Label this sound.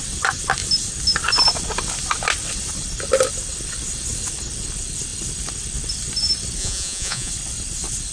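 insects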